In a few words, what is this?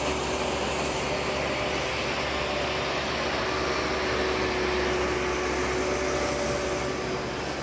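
tractor engine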